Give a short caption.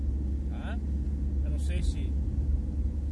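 Van running at road speed, heard from inside the cab as a steady low rumble of engine and road noise.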